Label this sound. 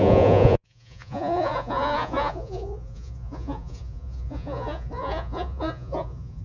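chicken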